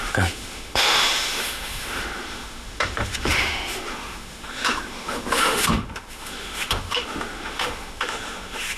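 Steel support bar of a hitch-mounted vertical kayak rack being handled and fitted onto the rack: a short rushing scrape about half a second in, then scattered metal clicks and knocks with rubbing, the loudest knock about five and a half seconds in.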